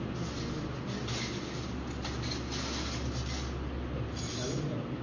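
Plates, bowls and spoons clinking as many people eat and dishes are handed round, with several sharper clinks, the loudest about four and a half seconds in.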